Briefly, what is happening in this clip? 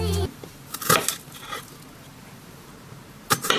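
Kitchen knife chopping a garlic clove on a wooden cutting board. A few separate sharp knocks come early.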